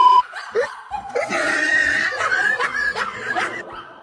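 A loud, steady TV test-tone beep, laid over a colour-bars glitch transition, cuts off about half a second in. Then several people laugh and shriek.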